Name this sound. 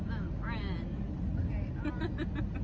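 car interior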